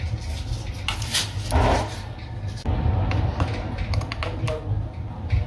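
Small clicks and taps of a metal pry tool working on the opened phone's internal parts and connectors, with one louder thump about two seconds in, over a steady low hum.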